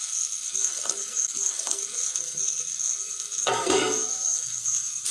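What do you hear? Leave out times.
A metal spoon stirring and scraping flattened rice (aval/poha) around a steel kadai over a steady frying sizzle, with short scrapes and knocks against the pan.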